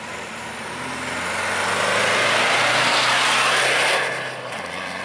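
Rally pickup truck driving past close at speed on a dirt stage, its engine under hard throttle. The sound builds, is loudest about two to four seconds in, then falls away as it passes.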